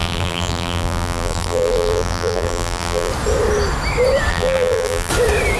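A wood pigeon cooing in a run of low, soft notes, starting about one and a half seconds in, with faint chirps of small songbirds.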